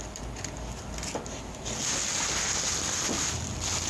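Plastic bubble wrap rustling and crinkling under a hand handling a wrapped package, a scatter of small crackles, faint at first and louder from about halfway.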